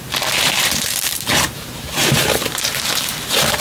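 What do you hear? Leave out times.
Snow fizz slime squeezed and kneaded by hand, giving a crisp, sizzly crackling in repeated bursts, with sharp pops as it is pressed and pulled apart.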